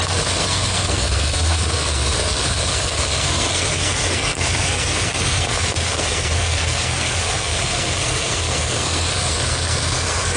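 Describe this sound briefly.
Water of a small rock-lined stream running and trickling over stones, a steady rushing hiss, with a constant low rumble underneath and a few faint clicks.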